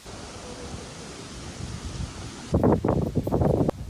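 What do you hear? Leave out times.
Waterfall rushing steadily over a rock face, a continuous hiss of falling water.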